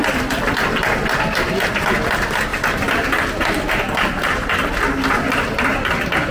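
A group of people applauding, many hands clapping at once, dying away near the end.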